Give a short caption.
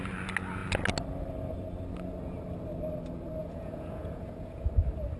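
Muffled underwater sound picked up by a camera held in the water.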